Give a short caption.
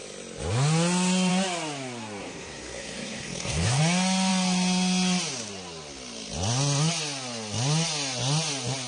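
Stihl two-stroke chainsaw revved up and down again and again, its pitch climbing to full speed, holding briefly.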